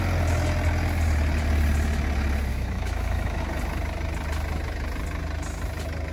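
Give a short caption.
Kubota M9540 tractor's diesel engine running steadily under load while driving a tractor-drawn slasher that is cutting tall grass: a steady low drone with a noisy rush over it.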